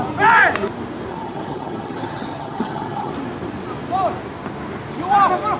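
Voices shouting on an open football pitch: two loud calls right at the start, a fainter one about four seconds in and another near the end, over a steady outdoor hiss. A single short knock comes about two and a half seconds in.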